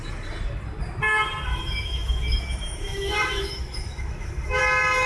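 Vehicle horns honking in three blasts, each a steady pitched tone: a longer one about a second in, a short one midway, and a long one from about four and a half seconds in, over a steady low rumble.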